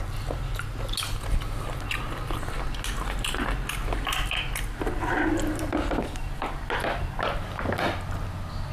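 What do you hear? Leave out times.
A person chewing and biting mouthfuls of beef curry and rice eaten by hand, with frequent short mouth clicks.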